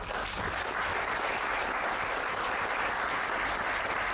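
Audience applauding: dense, steady clapping from a seated crowd.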